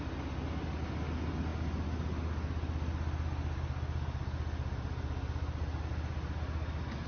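Ford Bronco Wildtrak's engine idling with a steady low drone that eases slightly near the end, with one click just before the end.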